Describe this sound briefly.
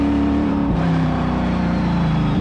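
LS3-swapped Mazda Miata's 6.2-litre V8, heard from inside the cabin under hard acceleration on track. The engine note climbs steadily in pitch through three long pulls, each ending in a sudden drop, with a steadier, lower stretch in between.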